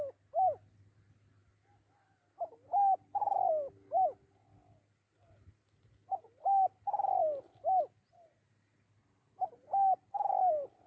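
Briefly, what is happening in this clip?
Spotted dove cooing.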